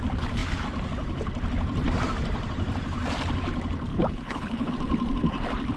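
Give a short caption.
Wind rushing over the microphone and choppy sea water moving around a fishing kayak.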